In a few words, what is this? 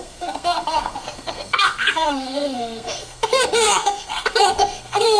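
baby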